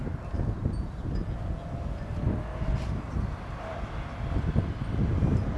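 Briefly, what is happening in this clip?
Wind buffeting the microphone in uneven gusts, the loudest thing throughout. Under it, a first-generation Subaru Forester's flat-four engine runs faintly as the car drives the skidpan.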